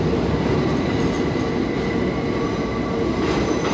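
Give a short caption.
R32 subway train pulling out and running off into the tunnel: a steady rumble of steel wheels on the rails, slowly fading, with wheel squeal whistling in and out throughout and a few sharp clicks from the track.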